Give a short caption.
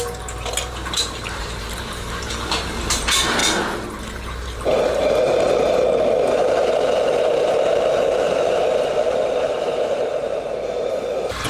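Soup boiling in a steel wok, with a metal ladle clinking and scraping against the wok over a steady low rumble.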